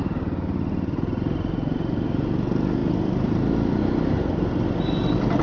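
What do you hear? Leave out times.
Yezdi Roadster's single-cylinder engine running steadily at low speed in slow town traffic.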